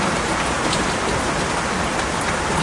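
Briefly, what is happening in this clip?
Steady rain falling, with a few sharper drops standing out now and then.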